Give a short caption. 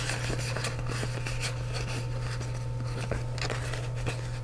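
Paper bills and a clear plastic binder pocket rustling and crinkling as cash is handled and slid into the pocket, with a steady low hum underneath.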